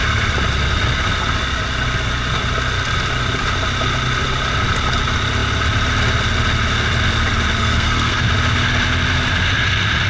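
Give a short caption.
Motorcycle engine running steadily at low speed, with wind noise on the mounted camera's microphone.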